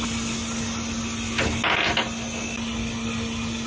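A brief clatter of small hard objects being handled, about two seconds in, over a steady low hum.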